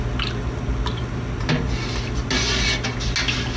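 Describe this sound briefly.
Long metal spoon stirring cheese curds in warm whey in a stainless steel stockpot: liquid sloshing, with irregular clinks and taps of the spoon against the pot's side and bottom, under a steady low hum. The curds are being warmed toward 115 degrees and pressed against the pot's side so they knit together for mozzarella.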